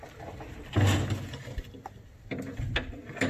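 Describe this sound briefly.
Metal ramp gate of a steel utility trailer being swung up and latched closed: a series of separate clanks and rattles.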